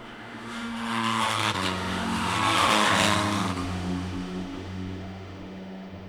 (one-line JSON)
{"title": "Silverstone Circuit, Towcester, UK - british motorcycle grand prix 2022 ... moto three ...", "date": "2022-08-06 13:00:00", "description": "british motorccyle grand prix 2022 ... moto three qualifying two ... zoom h4n pro integral mics ... on mini tripod ...", "latitude": "52.08", "longitude": "-1.01", "altitude": "158", "timezone": "Europe/London"}